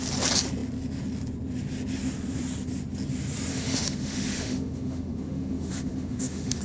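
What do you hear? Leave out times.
Regional train heard from inside the passenger compartment, its engine giving a steady low drone as it pulls away from the station and gathers speed. A few brief hissing rushes and some faint clicks come over the drone.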